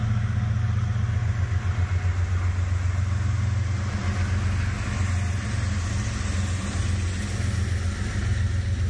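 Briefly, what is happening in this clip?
Diesel freight locomotive engine running, a steady loud low drone.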